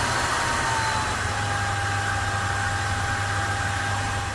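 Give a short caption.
Coolerguys 1U server CPU cooler's small high-speed fan running under benchmark load, blowing like a jet engine.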